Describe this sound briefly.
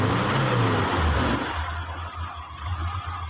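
A long-dormant carburetted car engine under the floor runs on jump-started batteries and is revved up and down over and over, with several quick blips of the throttle.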